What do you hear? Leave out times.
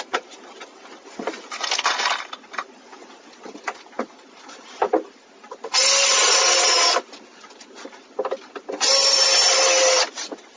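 Cordless drill driving screws through a thin fibreboard sheet into a wooden pallet frame.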